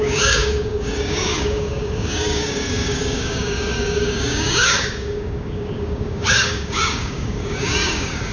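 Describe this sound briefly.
GEPRC Cinelog 35 FPV drone's motors and propellers humming steadily.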